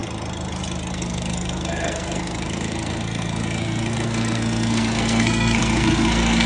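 Engine of a vintage-style open roadster idling steadily, growing louder over the seconds.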